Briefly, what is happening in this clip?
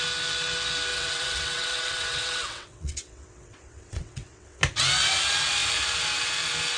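Black & Decker cordless screwdriver backing screws out of a plastic battery pack casing.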